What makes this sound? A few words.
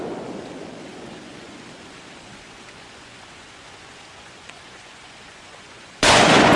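rifle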